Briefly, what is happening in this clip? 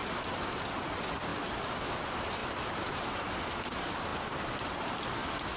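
Steady rain falling: a constant even hiss with many small sharp drop ticks scattered through it.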